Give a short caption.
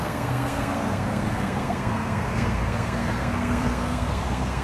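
City street traffic: engines of cars and SUVs running at low speed through an intersection, making a steady low drone.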